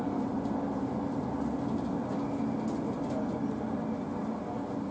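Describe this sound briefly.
LRT Jabodebek light-rail train running along its elevated track, heard inside the driver's cab: a steady rumble and hum.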